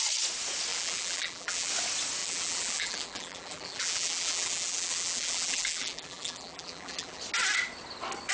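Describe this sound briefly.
Garden hose pistol-grip spray nozzle spraying water: a few long hissing bursts.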